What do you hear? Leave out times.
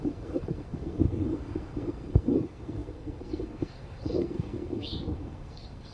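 Birds calling in a lakeside soundscape.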